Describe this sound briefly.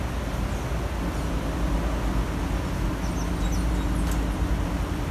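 Steady rain falling on trees in a city, an even hiss over a low rumble of the city.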